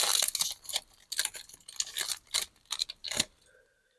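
Foil wrapper of a Topps baseball card pack being torn open: a loud tearing crinkle in the first moment, then a few short, soft crinkles as the wrapper is pulled away.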